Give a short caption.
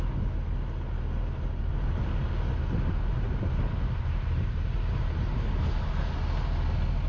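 Engine of a city transit bus running close by, a steady low hum.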